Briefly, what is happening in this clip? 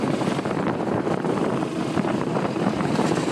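Go-kart's 5 HP Tecumseh single-cylinder engine running while the kart is driven.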